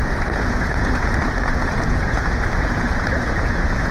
Soundscapes > Nature
Dendrophone is a site-specific sound installation by Peter Batchelor located in Alice Holt Forest, Surrey, UK, that transforms local environmental data into immersive sound textures. These recordings are made directly from the installation’s multichannel output and capture both its generative soundscape and the ambient natural environment. The sounds respond in real-time to three key ecological variables: • Humidity – represented sonically by dry, crackling textures or damp, flowing ones depending on forest moisture levels. • Sunlight energy – conveyed through shifting hissing sounds, juddery when photosynthetic activity is high, smoother when it's low. • Carbon dioxide levels – expressed through breathing-like sounds: long and steady when uptake is high, shorter and erratic when it's reduced. The installation runs on a DIY multichannel system based on Raspberry Pi Zero microcomputers and low-energy amplifiers.